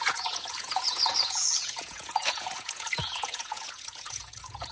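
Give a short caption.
Spring water pouring from a pipe into a cemented stone basin, with birds chirping.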